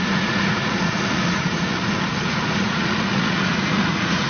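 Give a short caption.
Heavy diesel construction machinery running steadily under load, a constant engine drone.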